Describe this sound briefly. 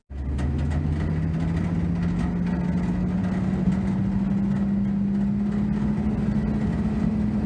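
Tractor engine driving an 8-foot Ag-Bag silage bagger through the PTO, running steadily under a constant hum.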